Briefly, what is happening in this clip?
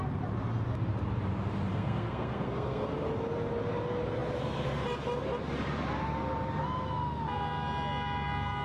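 Traffic passing through an intersection, with passing drivers honking their car horns in support of the roadside rally: several held honks.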